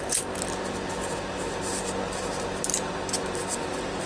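Scissors snipping through the layers of a folded paper coffee filter: one sharp snip about a third of a second in, then a couple of faint clicks of the blades near the end, over a low steady hum.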